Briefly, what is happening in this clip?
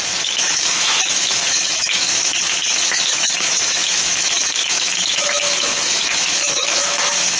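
Chunks of chicken frying in oil in a skillet.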